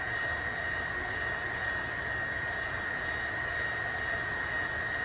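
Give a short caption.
Small handheld heat gun blowing hot air onto the edge of a cracked iPhone screen to soften the adhesive: a steady rush of air with a steady high whine.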